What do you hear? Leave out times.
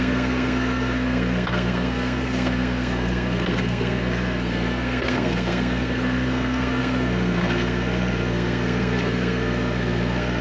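Diesel engine of a Neuson 6003 mini excavator running steadily, with a few sharp knocks and clanks scattered through it.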